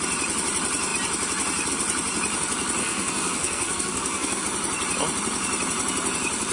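Engine of a two-wheeled walking tractor running steadily at constant speed, driving the long pipe pump that drains the pond.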